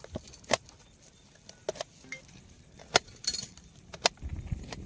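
A wood cooking fire crackling with sharp, irregular pops. About four seconds in, a low rumble joins as the covered pot of chickpeas and potatoes on the fire comes to the boil.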